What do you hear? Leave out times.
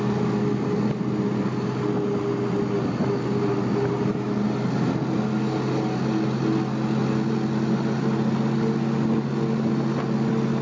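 A 1955 Volvo T24 tractor's petroleum (paraffin) engine running steadily under way.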